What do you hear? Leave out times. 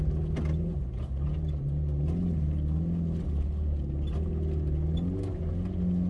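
Off-road vehicle's engine running under changing throttle while driving a rough track.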